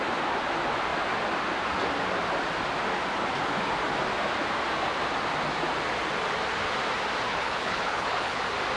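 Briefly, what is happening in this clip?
Cave stream water splashing and running over rocks close by, a steady rushing sound.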